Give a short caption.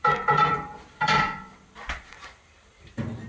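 Kitchen handling noise: irregular knocks and clatters, about ten in all.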